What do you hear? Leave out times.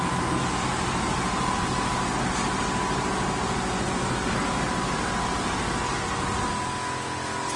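Multi-head automatic quilting sewing machine running, a steady mechanical whir with a thin high whine.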